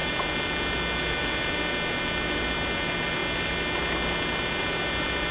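Steady electrical hum with several faint, constant high-pitched whines over a low hiss: equipment noise, with no animal or other sound standing out.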